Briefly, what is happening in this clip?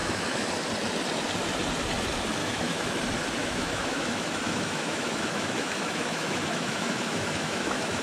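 A small waterfall splashing steadily down a stepped rock cascade into the pool below.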